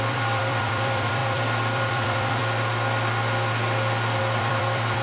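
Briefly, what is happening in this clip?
Steady machine hum and whir, with a few thin whining tones held throughout, from a running Niigata HN100B horizontal machining center and its six-pallet shuttle system as the pallets are moved.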